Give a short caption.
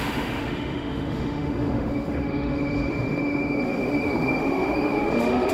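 Metro train pulling out of a station platform.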